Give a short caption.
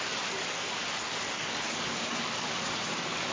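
Steady rain falling, with scattered faint drip ticks.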